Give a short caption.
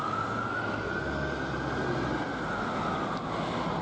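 UK ambulance sirens sounding over road traffic, a fast yelp overlapping a slower rising and falling wail.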